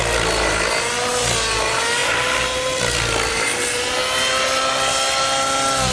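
Align T-Rex 700N nitro RC helicopter's glow engine and main rotor running at high head speed in 3D aerobatic flight. The pitch sags and recovers about once a second as the manoeuvres load the rotor.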